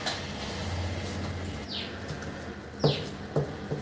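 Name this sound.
spoon on pot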